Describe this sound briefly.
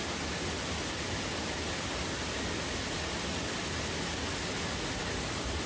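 Waterfall pouring into a pool: a loud, steady rush of falling water that barely varies.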